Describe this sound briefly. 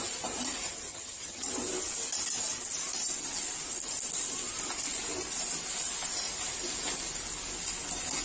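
Idli pieces stir-frying in oil in a metal kadai with a steady sizzle.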